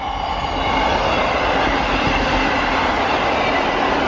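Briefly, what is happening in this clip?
Multi-coach passenger multiple-unit train approaching and passing close by at speed.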